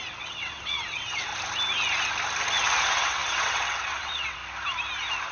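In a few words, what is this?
birds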